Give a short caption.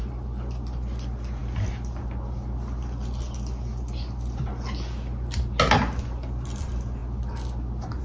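Scissors cutting a thin bamboo skewer: faint, scattered snips and clicks over a steady low room hum.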